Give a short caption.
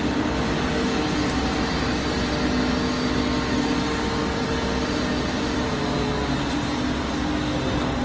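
X'trapolis electric multiple-unit train pulling away from the platform.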